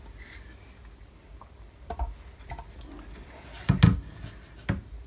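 Metal machine parts being handled and set in place: a few scattered knocks and clunks, the loudest a close double clunk about three and a half seconds in.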